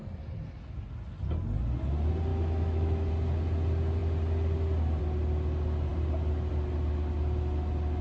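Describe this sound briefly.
Merlo P40.17 telehandler's diesel engine revved up and held at high revs with a steady whine while the boom is raised.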